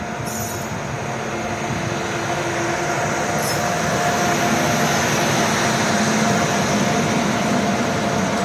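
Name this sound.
train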